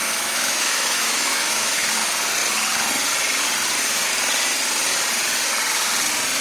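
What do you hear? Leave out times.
Small waterfall of muddy water spilling over rocks into a stream.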